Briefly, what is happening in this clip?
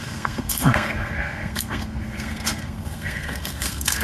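Handling noises from a pump sprayer and its wand being carried to a palm: scattered clicks and knocks.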